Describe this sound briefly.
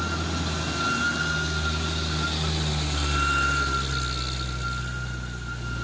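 Heavy truck diesel engine running slowly, low and steady, with a steady high whine over it.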